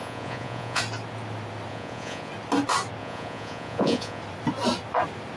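Irregular clicks, taps and light knocks of plastic power adapters and their cables being handled, about ten in all, loudest around the middle.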